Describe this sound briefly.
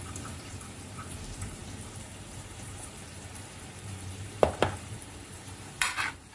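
Liquid from opened food cans being poured into a kitchen sink, splashing in two spells, with a few sharp metallic clinks from the cans in between.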